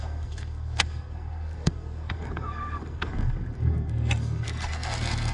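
Bow-mounted electric trolling motor running with a steady low hum, with three sharp clicks over it.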